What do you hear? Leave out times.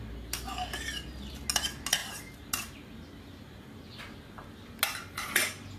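A spoon clinking and scraping against a bowl and the rim of a metal cooking pot as fish is tipped into the pot.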